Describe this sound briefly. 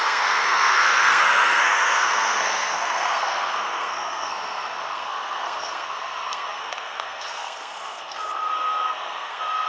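Rolls-Royce Trent 772B turbofans of a landing Airbus A330-300 during rollout.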